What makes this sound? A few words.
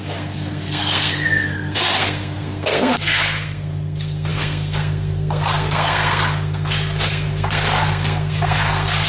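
angle grinder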